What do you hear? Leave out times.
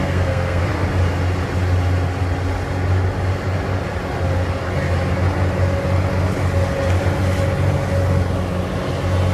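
Komatsu PC240LC-10 long-reach excavator's diesel engine running steadily at working speed with a low, even hum while the arm digs in the water.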